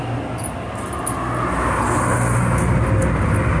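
Street traffic: a vehicle passing and growing louder through the second half, over a steady low engine hum.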